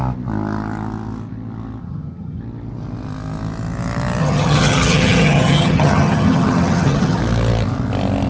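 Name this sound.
motorcycle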